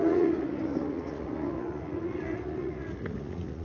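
Midget race car engines running on the dirt track, a steady engine drone whose pitch slides slowly downward.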